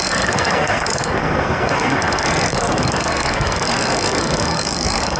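Fishing reel ticking quietly while a hooked fish is fought on the line, with a single sharp click a little under two and a half seconds in.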